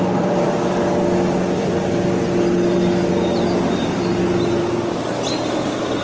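Outdoor ambience with a distant engine humming steadily, fading out about four and a half seconds in, and a couple of faint high bird chirps in the second half.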